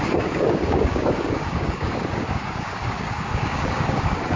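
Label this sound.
applause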